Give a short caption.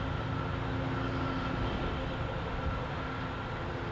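Diesel-hauled passenger train running along the track: a steady engine drone and rail rumble that slowly gets quieter as it moves off.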